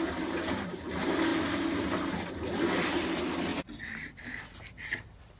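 Maytag top-load washing machine running with water rushing through it, a steady loud rush over an uneven low hum that cuts off abruptly about four seconds in. A few faint short tones follow.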